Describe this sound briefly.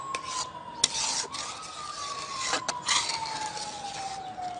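Metal spatula scraping and stirring thick palm fruit pudding against the sides of a metal pot.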